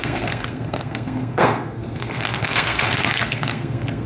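Clear plastic zip-top bag crinkling as it is handled, in irregular crackles: one sharp crackle about one and a half seconds in, then a denser run of crinkling until near the end.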